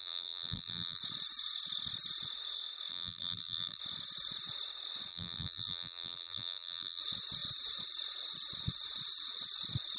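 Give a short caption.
Crickets chirping.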